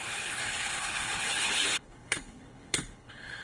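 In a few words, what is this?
electric screwdriver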